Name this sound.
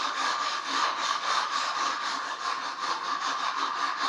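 electric sander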